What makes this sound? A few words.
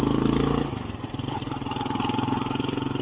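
motorcycle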